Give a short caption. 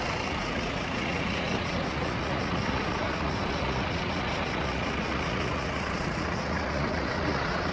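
Steady city traffic noise, with a low engine rumble running underneath.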